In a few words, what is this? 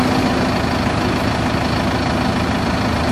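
crane engine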